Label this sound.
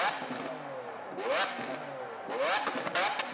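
car engine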